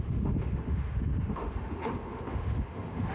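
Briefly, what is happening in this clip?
Small caster wheels of a homemade wooden cart rolling over blacktop: a continuous low rumble with irregular knocks and clatters as the cart is pushed into place.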